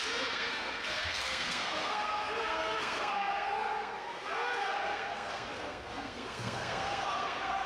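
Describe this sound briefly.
Ice rink game sound: indistinct spectators' and players' voices and calls.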